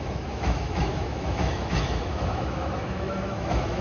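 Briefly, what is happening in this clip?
JR East E231 and E233 series electric train passing through a station without stopping: a steady rumble, with the wheels clacking over rail joints.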